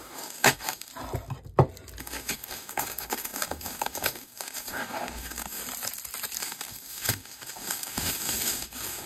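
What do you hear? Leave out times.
Plastic courier mailer and plastic wrapping being cut open and pulled off a rolled mouse pad.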